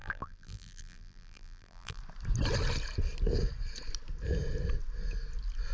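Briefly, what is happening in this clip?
River water gurgling and splashing against the camera.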